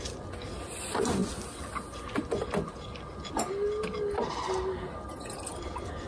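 Clicks and knocks of a plastic gallon water jug being picked up and handled at a camp stove, followed near the end by water poured from it.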